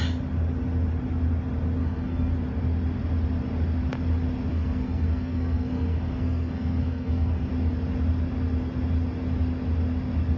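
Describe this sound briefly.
Steady airliner cabin noise during the descent to landing.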